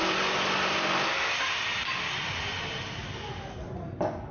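Electric jigsaw cutting through a wooden board, its blade chattering through the wood loudly and steadily, then fading away as the cut finishes. Two sharp knocks near the end.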